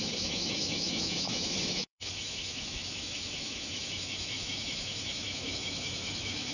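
A summer chorus of cicadas, a high, evenly pulsing drone, over a low outdoor rumble. The sound cuts out for a split second about two seconds in and comes back quieter, with a faint steady hum underneath.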